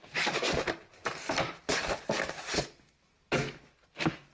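Trading-card packs and their cardboard box being handled, wrappers rustling and crinkling in three short stretches. Then a sharp knock, the loudest sound, and a smaller knock about a second later, as the stack of packs is set down and squared on the table.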